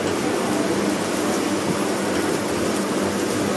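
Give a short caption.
Onions and garlic sizzling in hot oil in an aluminium karahi: a steady hiss with a couple of faint ticks.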